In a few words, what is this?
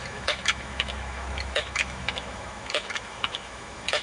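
air pistol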